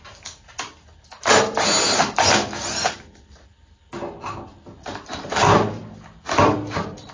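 A cordless drill-driver backing screws out of a chrome hinge on a steel vending-machine door: one run of about a second and a half, then three short, sharp bursts.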